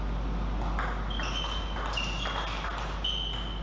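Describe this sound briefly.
Table tennis rallies: the ball clicks off paddles and table in quick runs of hits, several times, with short high squeaks among them. A steady low hum sits under everything.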